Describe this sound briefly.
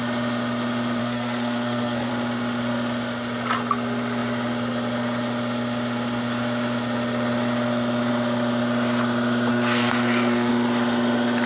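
Electric pottery wheel motor running with a steady hum while the wheel spins.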